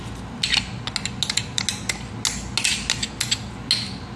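A metal spoon clicking and scraping against a metal tablespoon measure to get thick sweetened condensed milk out of it: many quick, irregular sharp clicks.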